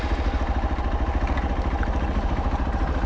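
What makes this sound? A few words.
motorcycle engine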